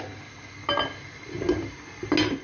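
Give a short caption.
A cooking pot being covered with its lid and set on the stove.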